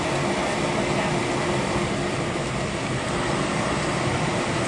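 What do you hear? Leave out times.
Airbus A320 cabin noise on the ground: a steady airy hiss from the cabin air system with a constant low hum underneath, holding an even level without rising or falling.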